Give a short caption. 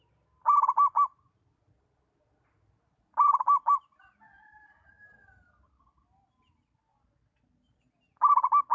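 Zebra dove (perkutut) cooing.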